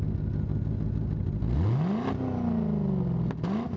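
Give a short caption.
Holden VE Commodore SSV's 6-litre V8 running through an X-Force exhaust, which the owner believes is a muffler delete.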